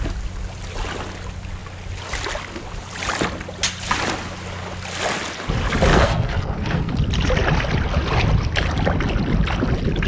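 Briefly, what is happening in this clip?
Kayak paddling on choppy open water: the paddle blades dip and splash in an irregular rhythm and water slaps against the hull, under heavy wind rumbling on the microphone.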